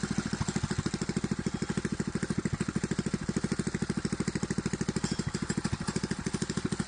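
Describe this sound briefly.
DuroMax XP7HPE 212cc single-cylinder four-stroke engine running at a steady speed, with no revving or change in pitch.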